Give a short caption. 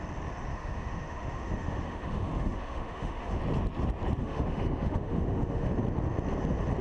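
Wind noise buffeting a GoPro Hero 3's microphone, mixed with tyre hum from a road bicycle rolling on tarmac at speed.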